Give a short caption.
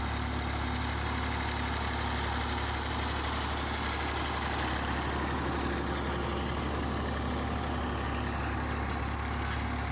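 Massey Ferguson 240 tractor's three-cylinder diesel engine running at a steady, even pace while pulling a field implement and log drag through loose soil.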